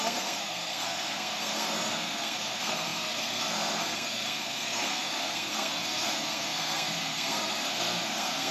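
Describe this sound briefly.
Steady, loud running noise of metalworking lathe machinery in a workshop, with voices underneath.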